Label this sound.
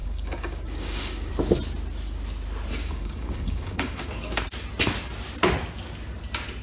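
wire rope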